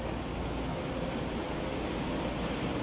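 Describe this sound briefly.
Sumitomo S265 hydraulic excavator's diesel engine running steadily while it digs, its pitch shifting a little with the work, over the noise of passing expressway traffic.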